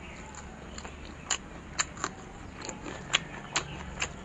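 Chewing a mouthful of pork and rice: irregular sharp, wet mouth clicks and smacks, a few a second at times, loudest a little after three seconds in.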